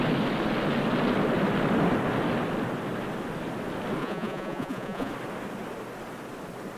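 Surf rushing and washing over intertidal rocks. It swells to its loudest about one and a half seconds in, then slowly fades.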